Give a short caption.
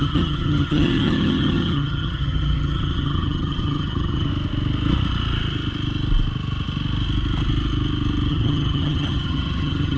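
Off-road enduro motorcycle engine revving in short throttle blips.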